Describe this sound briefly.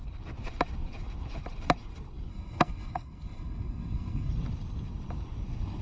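Mountain bike rolling fast over a dirt pump track, with wind buffeting the body-mounted camera's microphone and tyre rumble.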